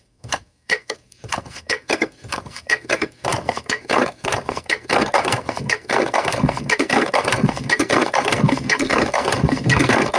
Sound effects > Other
Horror Sound
Movie, Free, Rattle, Nightmare, Scary